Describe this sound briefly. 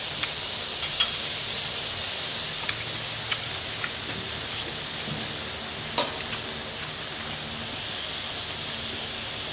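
Beef and vegetables sizzling steadily on a hot tabletop grill pan.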